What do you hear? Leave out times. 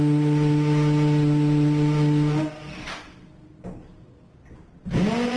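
Cordless drill with a 1/8-inch (2 mm) bit boring into the mortar joints around a glass block. There are three long runs, each spinning up quickly to a steady whine, with short pauses between them.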